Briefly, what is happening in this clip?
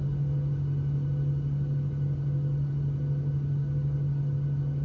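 Steady cabin drone of a jet airliner on the ground before takeoff, with the engines at idle: a strong low hum with a few faint steady higher tones over it.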